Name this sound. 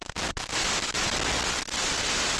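radio static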